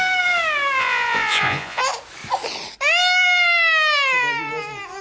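Baby crying hard: two long, drawn-out wails, each rising and then falling away, with short broken sobs between them.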